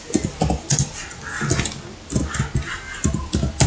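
Typing on a computer keyboard: a run of quick, irregular key clicks as a short phrase is typed.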